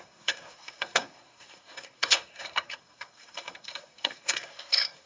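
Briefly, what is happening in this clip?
Steel parts of a John Deere seat suspension frame clicking and clinking as they are shifted and fitted by hand: a string of irregular light knocks, about a dozen, with no steady rhythm.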